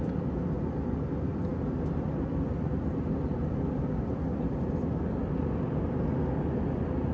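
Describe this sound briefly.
Steady cabin noise inside an Airbus A319: a low, even rumble from its IAE V2500 jet engines and the rushing air, heard from a window seat.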